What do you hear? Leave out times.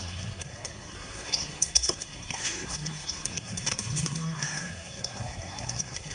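Domestic pigeons cooing low in drawn-out stretches, with scattered clicks and rustles from the birds moving in the nest.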